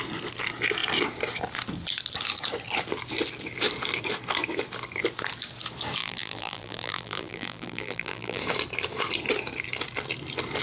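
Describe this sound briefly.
Close-miked eating of Cajun fries dipped in ketchup: chewing and biting with many irregular wet clicks from the mouth.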